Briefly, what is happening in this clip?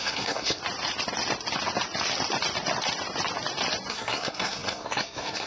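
Hooves of several ridden horses walking past on a stony dirt track, an irregular clatter of hoof strikes.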